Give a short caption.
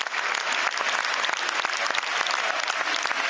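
Football stadium crowd applauding: a dense, steady mass of clapping from the stands.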